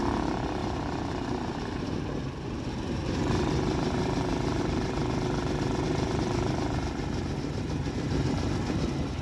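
The small gasoline engine of an 1980s Argo 8x8 amphibious ATV running as the machine drives, heard close up from the seat above the open engine bay. It gets a little louder about three seconds in.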